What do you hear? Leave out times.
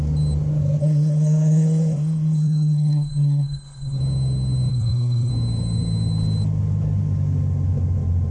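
12-valve VR6 engine with a Holset turbo and open downpipe, heard from inside the cabin while driving. The engine note climbs and falls back several times with the revs and gear changes, and a faint turbo whistle rises with it.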